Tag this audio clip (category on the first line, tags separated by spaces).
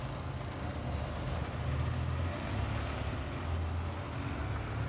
Sound effects > Vehicles
bus transportation vehicle